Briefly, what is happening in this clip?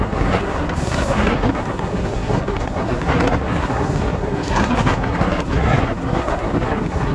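Wind buffeting a microphone held out of a fast-moving train's window, over the steady rush and rumble of train wheels on the rails, with gusts coming and going.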